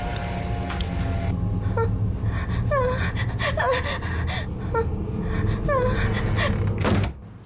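A woman's short, falling gasps and whimpers, about once a second, over a low droning rumble of horror score. A single sharp, loud hit about six and a half seconds in cuts it all off, leaving quiet room tone.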